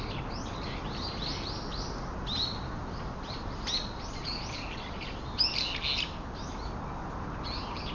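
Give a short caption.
Baby birds chirping in short, high, irregular calls, over steady background noise.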